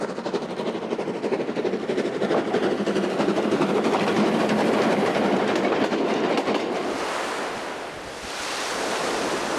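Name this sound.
train, surf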